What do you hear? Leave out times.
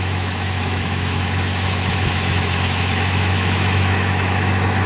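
Valtra T151's 6.6-litre six-cylinder diesel tractor engine running steadily.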